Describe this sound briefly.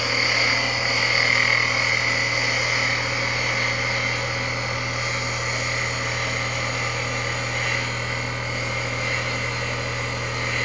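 Wood lathe running with a steady hum while a skew chisel, held flat as a scraper, cuts the tenon on a spinning end-grain anacua bowl blank.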